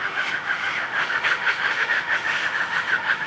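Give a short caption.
Outdoor animal chorus.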